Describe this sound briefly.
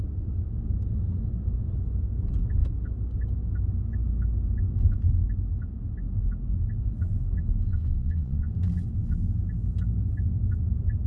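Car cabin noise while driving in city traffic: a steady low rumble of engine and tyres.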